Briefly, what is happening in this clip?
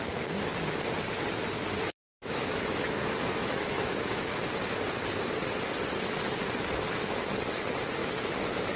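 Heavy rain pouring down steadily on a paved road, with rainwater running over the surface.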